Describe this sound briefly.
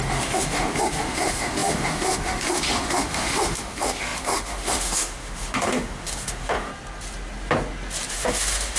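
Large tailor's shears cutting through doubled knit fabric: repeated snips with the fabric and paper pattern rustling and sliding on the table.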